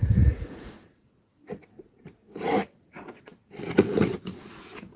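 Hands handling a cardboard shipping box: a low bump at the start, then short scattered scrapes and rubs on the cardboard and its packing tape.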